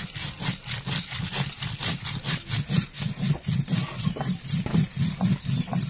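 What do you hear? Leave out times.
A round grinding stone rubbed rapidly back and forth over a flat stone slab, grinding seeds and turmeric into a spice paste.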